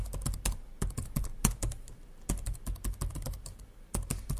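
Typing on a computer keyboard: a steady run of quick, uneven key clicks as a password is entered.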